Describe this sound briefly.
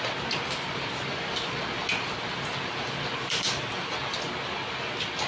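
A few short, crisp snaps and clicks of a fresh green vegetable being peeled and broken apart by hand.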